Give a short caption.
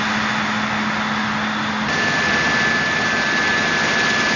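Diesel engines of a Volvo FMX tipper truck and a Claas Lexion 8800 combine harvester running steadily as the truck drives over the stubble.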